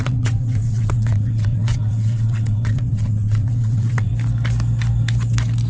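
A tarot deck shuffled by hand: scattered short clicks and slaps of the cards, over a steady low hum.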